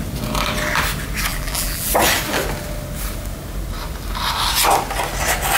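Pages of a hardcover art book being handled and turned. There are several soft paper rustles, then a louder swish near the end as a page flips over.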